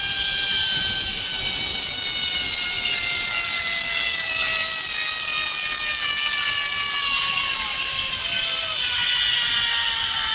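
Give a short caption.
Zipline trolley's pulley wheels running along the steel cable: a continuous high whirring whine that slowly falls in pitch, over wind noise on the microphone.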